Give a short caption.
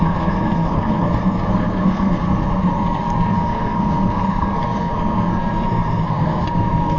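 Water running steadily from a tap into a stainless-steel sink: a constant splashing rush, with a thin steady tone through it.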